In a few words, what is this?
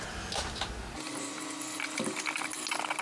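pouring liquid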